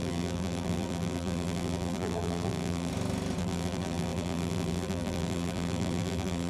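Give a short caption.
Lawn mower engine running steadily.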